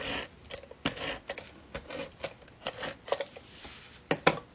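Adhesive tape runner pressed and drawn across cardstock in several short strokes, laying strips of tape, with a sharp click about four and a half seconds in.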